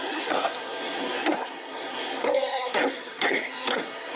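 Hand drum struck in an uneven beat, sharp strikes about half a second to a second apart, with voices between the strikes.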